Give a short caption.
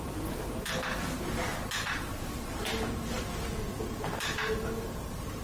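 A handful of light clicks.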